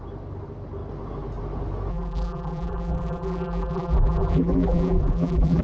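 Low rumbling noise on the microphone that grows steadily louder, then a run of irregular low thumps and knocks in the last two seconds.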